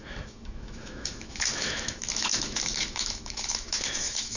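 Foil Pokémon booster pack wrapper crinkling and tearing as it is opened by hand, a rapid crackle that grows much louder about one and a half seconds in.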